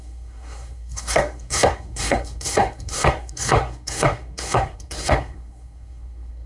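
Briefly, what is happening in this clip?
Kitchen knife chopping an onion on a wooden cutting board.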